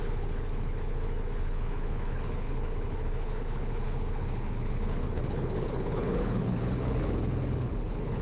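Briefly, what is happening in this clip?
Sodi RT8 rental go-kart engines, single-cylinder four-strokes, idle steadily while queued.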